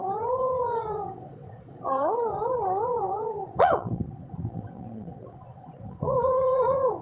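Dogs vocalising while play-fighting: drawn-out, wavering howl-like whines, one rising and falling, one wobbling up and down, with a short sharp yelp about three and a half seconds in and another call near the end.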